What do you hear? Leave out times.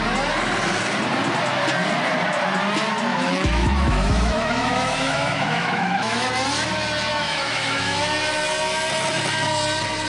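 Drift cars (BMW E30s) sliding sideways at full throttle: engines revving with their pitch sweeping up and down over a continuous screech of spinning, smoking tyres.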